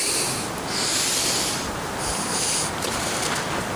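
A man breathing close to the microphone, about three soft breaths a second or so apart.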